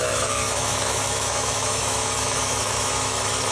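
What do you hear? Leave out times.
Portable electric tyre inflator (small air compressor) running with a steady, loud hum, pumping air into a completely flat scooter tyre.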